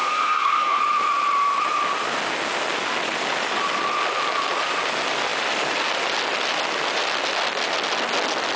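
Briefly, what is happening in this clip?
A 1980 Ford Fiesta SuperSport driven fast on a race track: a loud, steady rush of engine, road and wind noise. Short, wavering squeals come and go several times as the tyres squeal through corners.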